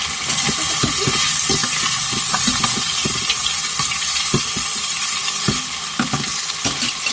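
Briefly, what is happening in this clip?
Battered chicken deep-frying in a pot of hot oil: a steady sizzle.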